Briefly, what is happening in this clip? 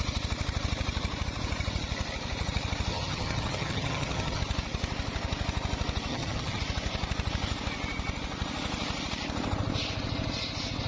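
Homemade circular sawmill running, its engine going steadily while the large saw blade cuts lengthwise through a mahogany log.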